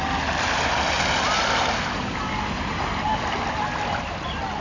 外木山海灘, Keelung City - At the beach
sound of the waves, At the beach
Zoom H2n MS+XY +Sptial Audio